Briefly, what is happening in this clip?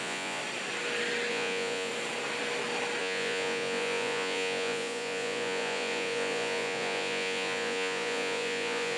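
Kärcher KNT 4 wet/dry shop vacuum running steadily, its floor nozzle being pushed over a shag rug: a continuous rushing noise with a steady whine.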